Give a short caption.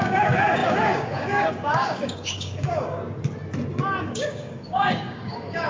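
Basketball game in play: a basketball bouncing repeatedly on the hard court amid players and spectators calling out and chattering.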